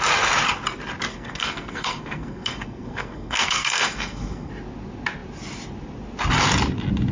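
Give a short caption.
Unboxing handling: a cardboard box's flaps and a clear plastic packaging insert rustling, crinkling and clicking as they are opened and pulled apart, in irregular bursts with small taps between.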